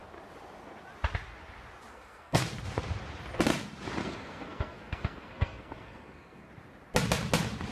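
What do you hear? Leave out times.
Aerial firework shells bursting one after another as loud bangs, each trailing off in an echo.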